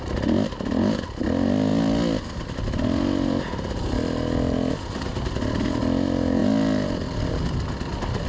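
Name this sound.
motorcycle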